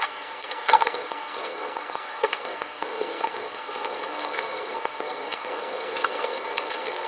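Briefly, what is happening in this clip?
Red oak strips being handled and pushed together on a workbench while they are glued up.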